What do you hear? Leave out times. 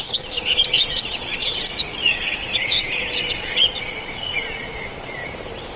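Small birds chirping and singing: a few scattered calls over a steady low background rumble.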